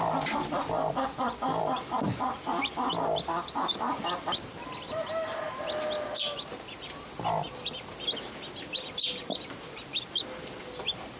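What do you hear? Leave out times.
Broody hen clucking defensively over her newly hatched chicks at a hand reaching into the nest.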